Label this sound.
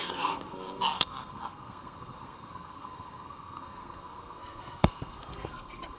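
goose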